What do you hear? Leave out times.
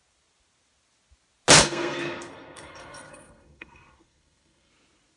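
Smith & Wesson M&P 10 rifle firing a 7.62x51 NATO round.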